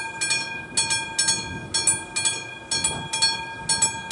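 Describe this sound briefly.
AŽD 71 level-crossing warning signal's classic electric bell ringing in quick, even strokes, the warning that a train is approaching. Gusts of wind rumble on the microphone now and then.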